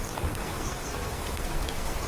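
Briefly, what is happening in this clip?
Steady outdoor hiss, an even rain-like noise.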